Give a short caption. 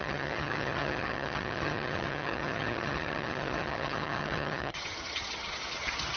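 Steady heavy rain falling on a street and roofs.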